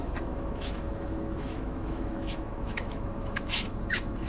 recorded on night ferry travemuende - trelleborg, july 19 to 20, 2008.